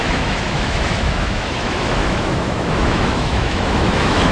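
Surf washing against the rocks, with wind rumbling on the microphone.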